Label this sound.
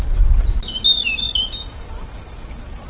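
bird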